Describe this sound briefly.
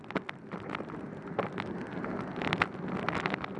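Bicycle pulling away on a rain-soaked street, heard from a bike-mounted camera.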